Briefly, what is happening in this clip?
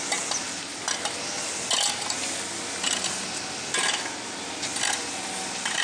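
Metal garden rake scraping and scratching through loose, freshly dug soil in irregular strokes.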